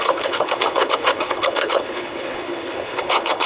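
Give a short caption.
An animal scratching and digging inside a wall.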